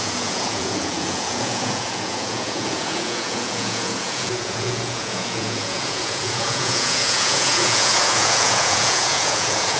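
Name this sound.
model train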